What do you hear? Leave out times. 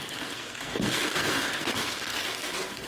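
Clear plastic wrapping crinkling and rustling as it is pulled open inside a cardboard box.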